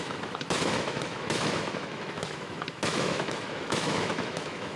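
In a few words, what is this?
firework cake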